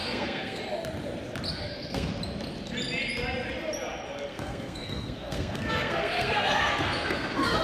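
Youth basketball game on a hardwood gym floor: a basketball bouncing as it is dribbled, short high squeaks of sneakers, and a hubbub of players' and spectators' voices echoing in the hall, which grows louder and busier about halfway through.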